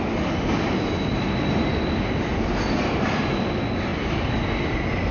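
R160 subway train pulling away into the tunnel: a steady rumble of steel wheels on the rails, with a thin high wheel squeal running over it for a few seconds.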